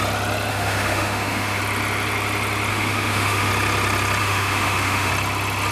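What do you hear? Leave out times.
Swaraj 834 XM tractor's three-cylinder diesel engine idling steadily.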